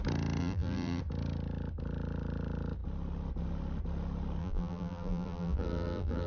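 Two Skar DDX 10-inch subwoofers in a ported box playing loud, deep bass, pulsing about twice a second. They are driven hard by a Taramps Smart 3K bass amp, hard enough that the voice coils can be smelled heating.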